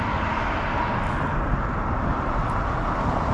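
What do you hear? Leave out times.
A car driving past on the road, its tyre and engine noise swelling as it comes close and passes.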